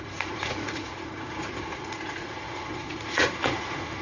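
Oracle cards being handled and shuffled in the hands: quiet rustling and faint ticks, with a sharp click a little over three seconds in and a smaller one just after as a card is pulled from the deck.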